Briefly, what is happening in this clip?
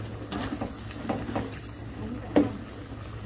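Metal spoon stirring squid adobo in an aluminium pot, giving scattered light clinks against the pot, about seven in all, over a faint steady low hum.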